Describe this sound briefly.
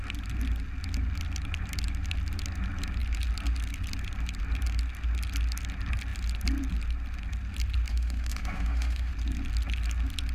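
Strong wind buffeting the GoPro's microphone in a steady low rumble, over water rushing past a 29er skiff's hull and spray spattering against the boat and camera as it sails fast in heavy air.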